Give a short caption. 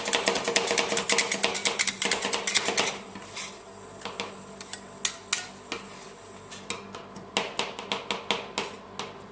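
Two metal spatulas chopping pomegranate seeds on a stainless-steel rolled-ice-cream cold plate: a long, fast run of sharp metal clacks, a stretch of scattered slower taps.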